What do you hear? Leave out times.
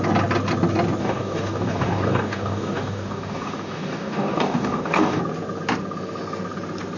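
Jupiter J80 jukebox mechanism running: a motor whirring with a steady hum.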